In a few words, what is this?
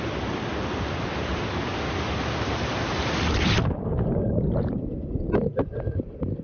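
river rapids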